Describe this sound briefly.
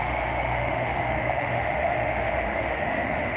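Muddy floodwater rushing along a concrete drainage canal and spilling over the drops in its lining: a steady rushing sound.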